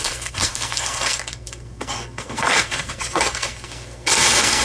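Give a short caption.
Plastic wrappers of Bowman Draft baseball card packs crinkling and being torn open by hand.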